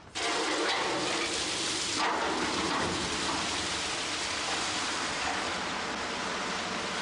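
Water gushing into block-ice moulds to fill them, starting suddenly about half a second in, loudest for the first two seconds, then running on steadily.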